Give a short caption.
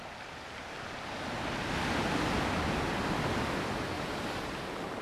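Ocean surf breaking and washing up a pebble-and-cobble beach.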